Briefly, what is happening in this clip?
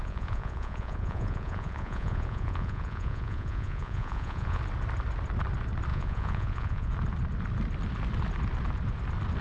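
Wind buffeting the microphone over the tyre noise of an e-bike rolling along a dirt jeep track, steady throughout.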